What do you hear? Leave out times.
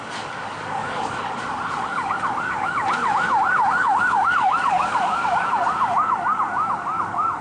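Ambulance siren in a fast yelp.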